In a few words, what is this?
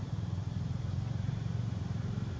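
rumble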